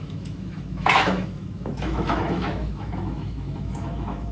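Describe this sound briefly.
A long metal ladle clanking against a large cooking pot and a steel tray as boiled head and trotter pieces are scooped out of simmering broth, with broth splashing and dripping.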